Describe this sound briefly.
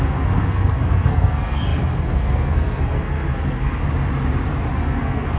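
Outdoor background noise: a steady low rumble, with a few faint, short, high chirps now and then.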